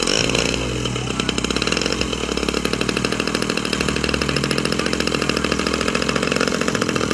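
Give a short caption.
Model-aircraft engine of a large RC P-40 Warhawk scale model running at idle with an even beat.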